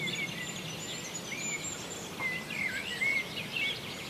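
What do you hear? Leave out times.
Several songbirds singing, short whistled chirps and phrases overlapping.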